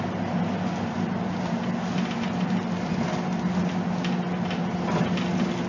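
2010 Scania K280 city bus's five-cylinder diesel engine running steadily as the bus drives along, heard from the front of the bus, with occasional light rattles.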